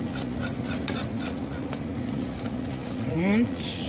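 Wire whisk stirring and scraping thick, boiling chocolate truffle cream around a non-stick pan, over a steady low hum, with a sharp click about a second in. A brief rising vocal sound comes near the end.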